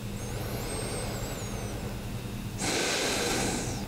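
One audible breath lasting about a second, near the end, from a person lying still in a quiet room.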